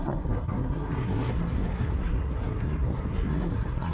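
Wind buffeting the microphone of a moving motorcycle tricycle, a steady low rumble over the motorcycle's running engine.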